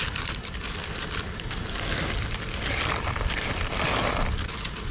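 Plastic zip-top freezer bags crinkling and rustling as shredded cheese is poured from one bag into the other, a run of small crackles with a sharper rustle at the start and another near the end.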